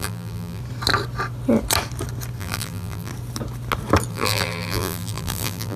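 Handling noise from a small blown loudspeaker turned in the fingers: a few sharp clicks and taps, the sharpest about one and a half seconds in, with a light scratching near the end.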